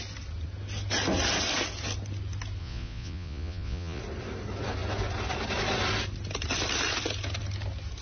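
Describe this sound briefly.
Thick freezer frost being scraped, a run of crunchy scraping strokes of varying length with loose ice crystals clinking.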